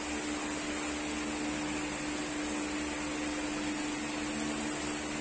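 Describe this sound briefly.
Steady indoor machine hum with one constant low tone over an even hiss, the room tone of a shop.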